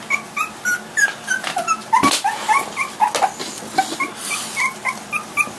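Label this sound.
puppy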